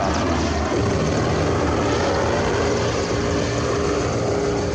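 Mil Mi-24/35 Hind attack helicopter in flight: its two turboshaft engines and five-blade main rotor give a loud, steady drone with a few held tones.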